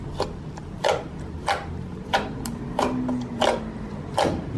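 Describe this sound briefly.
Freshly mixed white slime being kneaded and poked by hand in a stainless steel bowl, giving many sharp sticky clicks and pops.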